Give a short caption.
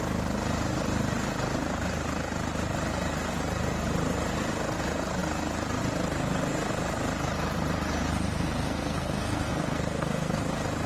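Airbus H145 helicopter running on the ground.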